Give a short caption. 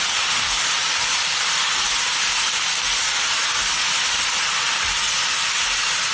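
Fuzzy melon strips and dried shrimp sizzling in a hot pan as they are stir-fried with a silicone spatula.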